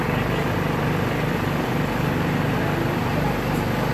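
A steady, low engine drone running on without a break.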